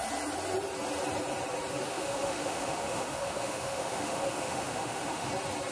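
iKier K1 Pro Max diode laser cutter running a cut in 1 cm wood, its built-in air assist blowing: a steady hiss with an even hum under it.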